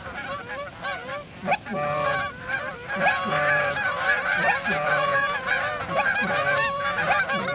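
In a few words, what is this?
goose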